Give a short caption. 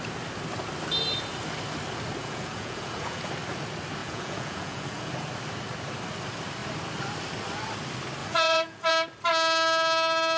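Steady wash of choppy water and wind with a low rumble underneath.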